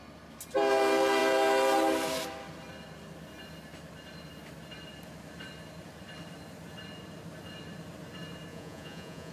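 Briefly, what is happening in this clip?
Norfolk Southern ES40DC diesel locomotive's air horn sounding for a crossing as the train approaches.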